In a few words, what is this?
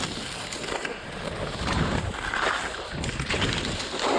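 skis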